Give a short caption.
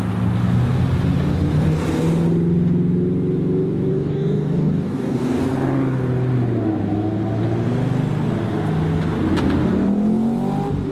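Chevrolet Camaro SS V8 accelerating hard.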